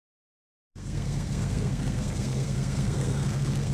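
Pontiac Trans Am's V8 engine idling, loud and steady, starting about a second in.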